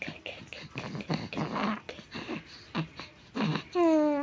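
Close-up kisses and breathy mouth sounds on a baby: a string of short smacks and puffs. Near the end comes a high, drawn-out voice that falls in pitch.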